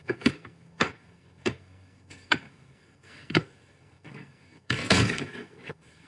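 Clear plastic storage tubs and their lids being handled: a string of light plastic knocks and clicks, then a louder scrape lasting about a second, about four and a half seconds in.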